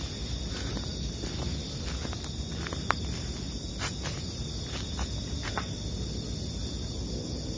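Night insect chorus of crickets, a steady high buzzing, with a few scattered sharp clicks and rustles in the first six seconds.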